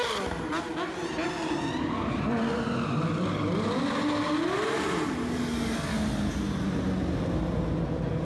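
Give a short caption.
Sport bike engine revved up and down over and over.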